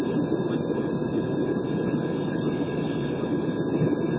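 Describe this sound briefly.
Steady cabin roar of an Airbus A320 in flight, the jet engines and rushing air heard from a window seat over the wing, with a faint steady whine above the low roar.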